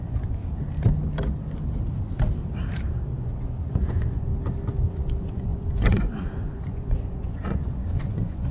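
Steady low rumble of wind and water around a kayak, with scattered small clicks and knocks as a dull knife is worked through a halibut's gills to bleed it.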